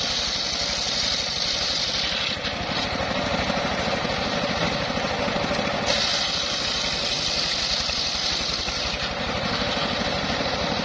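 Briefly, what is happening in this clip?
A homemade sawmill's large circular saw blade, driven by an engine that runs steadily throughout, ripping boards off a log.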